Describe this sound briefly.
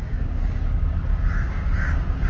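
Birds giving short calls over and over, now singly, now in quick runs of two or three, over a steady low rumble.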